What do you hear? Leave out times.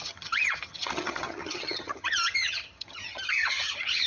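Rose-ringed parakeets feeding on grain: a steady run of sharp clicks and taps as they crack seeds and peck on concrete.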